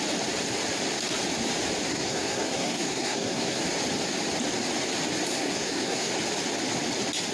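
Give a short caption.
Shallow rocky stream running steadily over stones.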